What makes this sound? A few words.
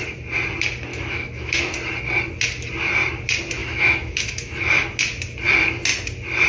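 breathing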